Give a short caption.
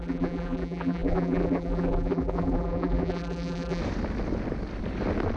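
Wind buffeting the microphone in gusts, over the wash of water along the hull of a sailing yacht under way.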